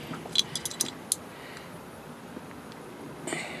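A few light, sharp metallic clicks as a spark plug's ground electrode is bent back down by hand, then only a faint steady background hiss.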